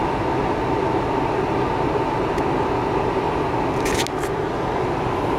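Steady background hum and hiss with a faint constant whine, and a pair of quick sharp clicks about three quarters of the way through.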